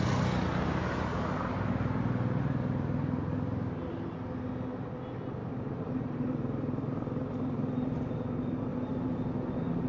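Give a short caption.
Road traffic: a steady rumble.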